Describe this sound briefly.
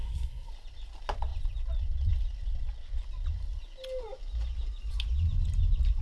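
Chickens clucking now and then, with clinks of spoons against bowls during a meal.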